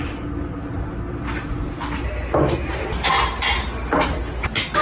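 Ceramic plates and utensils clinking and knocking as dishes are set down on a table, with several sharp strikes in the second half.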